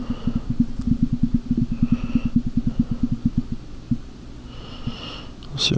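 A rapid, even run of dull low thumps, about ten a second, weakening about three and a half seconds in.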